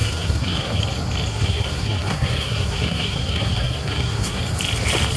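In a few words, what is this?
chirping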